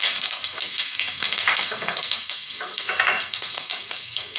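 Cumin seeds crackling and sizzling in hot oil in a kadai, with many small irregular pops: the tempering stage, the oil hot enough to make the seeds splutter.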